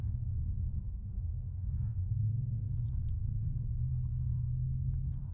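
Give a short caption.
Dodge Ram pickup driving, heard from inside the cab: a steady low engine and road rumble.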